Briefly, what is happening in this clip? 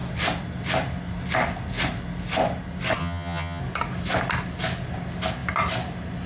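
Cooking fat spitting and popping as it melts in a hot nonstick pan.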